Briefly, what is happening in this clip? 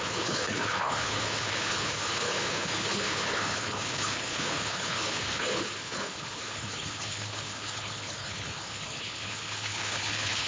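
Garlic chicken pieces sizzling steadily in a nonstick frying pan, with a spatula scraping and stirring through them in several bouts.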